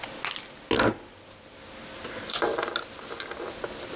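Hands handling paper flowers and card on a craft table: a few sharp clicks, a loud thump about a second in, then a brief burst of crinkly rustling and clicking about two and a half seconds in.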